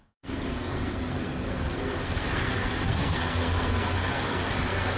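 Outdoor background of distant road traffic: a steady low rumble with a faint hum, starting abruptly about half a second in.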